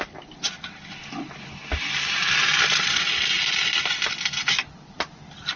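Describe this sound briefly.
Craft knife blade drawn slowly through a foam glider wing along a steel ruler.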